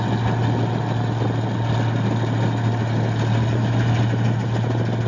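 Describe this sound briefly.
New Holland 1545 combine harvester running while it harvests rice: a steady engine drone with a constant low hum, and the running noise of the header and threshing machinery.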